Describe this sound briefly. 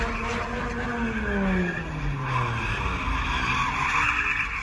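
Car tyres squealing and skidding as a sedan spins donuts.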